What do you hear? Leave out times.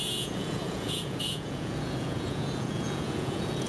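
Dense motorbike and car traffic running steadily through a roundabout, a continuous drone of small engines and tyres.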